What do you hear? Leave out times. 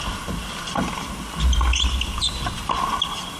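Tennis rally on a hard court.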